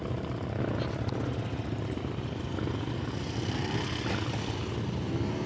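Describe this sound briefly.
Several quad bikes running across a hillside at a distance, their engine note rising and falling as they ride.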